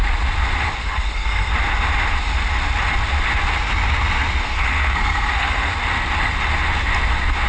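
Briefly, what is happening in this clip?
Wind buffeting the microphone of a helmet-mounted action camera on a road cyclist riding at speed.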